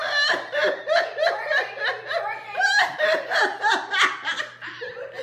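A woman laughing hard, in quick repeated bursts of a few a second, briefly softer about four and a half seconds in.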